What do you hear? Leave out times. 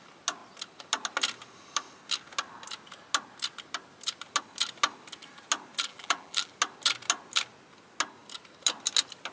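Ratchet spanner clicking as a fuel pump mounting bolt is tightened a click at a time in a cramped spot.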